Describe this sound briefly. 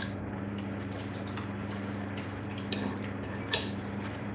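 Metal knife and fork on a ceramic plate while food is cut.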